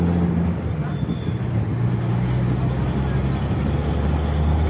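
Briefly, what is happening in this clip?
A bus engine and road noise heard from inside the moving bus's cabin with its windows open.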